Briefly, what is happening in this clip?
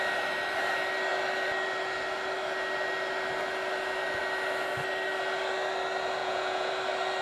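Small handheld heat gun, the Shadow Foam hot foam finisher, running steadily, blowing hot air with a constant hum. It is being used to melt frayed, wispy edges of cut foam smooth.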